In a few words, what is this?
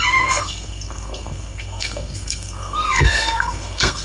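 cat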